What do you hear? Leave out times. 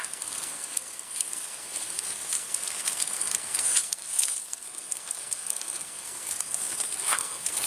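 Durian seedling leaves and dry straw mulch rustling and crackling in irregular small clicks as hands work in the foliage to tie a plastic name tag onto the potted seedling.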